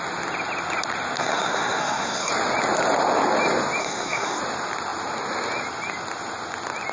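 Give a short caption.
Steady light rain falling.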